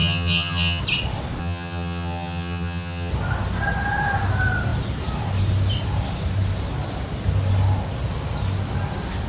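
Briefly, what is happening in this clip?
Outdoor bird ambience.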